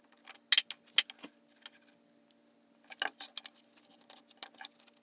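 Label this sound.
drill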